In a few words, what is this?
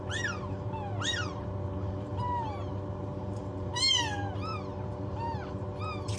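kitten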